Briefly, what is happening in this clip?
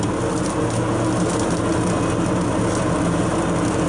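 Ford 6610 tractor's four-cylinder diesel engine running steadily under load, driving a PTO rotary bush mower through its gearbox and belts.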